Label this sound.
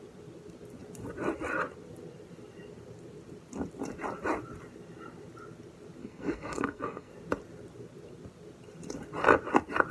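knife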